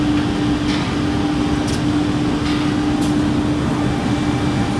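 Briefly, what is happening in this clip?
Six-sided CNC panel drilling machine running with a steady whirring hum and a constant low tone. Several short sharp clicks come at irregular moments as it handles the panel.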